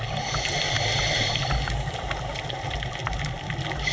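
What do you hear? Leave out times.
Scuba diver breathing through a regulator underwater.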